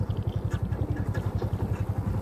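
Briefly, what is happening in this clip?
Small motorcycle engine running at a steady low speed with an even, fast pulse.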